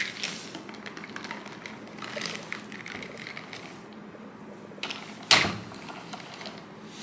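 Plastic drinking straw handled against the plastic lid of an iced-coffee cup: small crackling and scraping clicks, then one sharp pop about five and a half seconds in as the straw punches through the lid.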